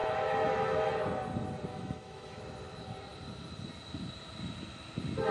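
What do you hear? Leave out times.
Multi-chime air horn of a Norfolk Southern freight train's lead diesel locomotive, sounding a series of long blasts for a grade crossing over the low rumble of the approaching train.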